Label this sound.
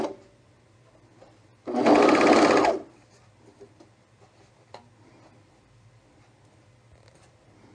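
serger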